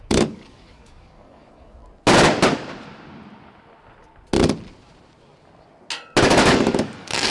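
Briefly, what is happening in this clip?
Multi-shot consumer fireworks cake firing.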